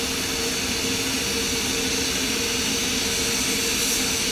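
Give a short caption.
Compressed-air paint spray gun hissing steadily while spraying paint onto car body panels, over a steady low hum in the spray booth.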